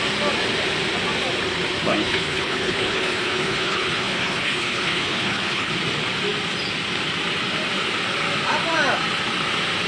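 A steady hissing outdoor background noise with faint voices now and then.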